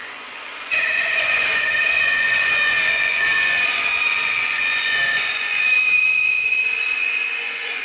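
Fein Slugger 14-inch carbide-tipped cold saw cutting into 3-inch 6061 aluminium tube as a shallow trial cut. From about a second in there is a steady high-pitched ring over a hiss, easing a little near the end.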